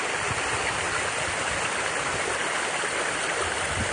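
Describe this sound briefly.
Shallow water rushing steadily over bare rock slabs at a small waterfall cascade.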